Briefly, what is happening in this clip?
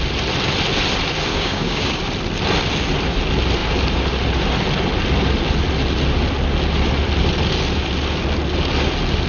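Steady wind noise on the microphone.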